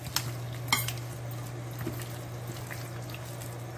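Hand kneading raw chicken pieces in a wet yogurt-and-spice marinade on a ceramic plate: a soft, steady wet squelching, with a couple of sharp clicks about half a second and a second in, over a steady low hum.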